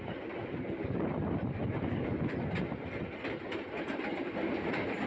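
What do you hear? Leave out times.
Podi Menike passenger train running along the track, heard from a carriage door: a steady rumble of wheels on rails with a continuous clickety-clack of rail joints.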